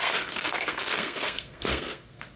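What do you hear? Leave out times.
Mostly near silence.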